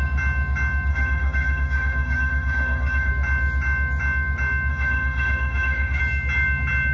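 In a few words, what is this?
crossing bell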